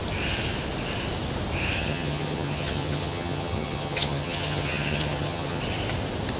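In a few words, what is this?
animal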